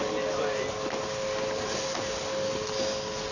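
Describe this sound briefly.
A steady machine hum holding two close, unchanging tones, with scattered sharp clicks over an even background hiss.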